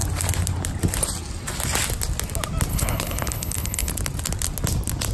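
Small fire of dry twigs burning, crackling with many sharp pops. It cuts off abruptly near the end.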